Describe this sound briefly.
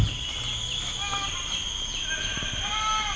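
Outdoor rural ambience with a steady high-pitched drone throughout.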